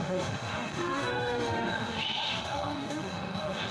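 Goat bleating in two calls, a held one about a second in and a short wavering one just after, with people's voices around it.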